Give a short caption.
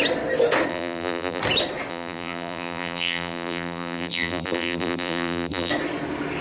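Canaries moving about a wire cage: about four sharp knocks and rattles as they hop on the bars and perches, with a few brief chirps, over a faint steady hum.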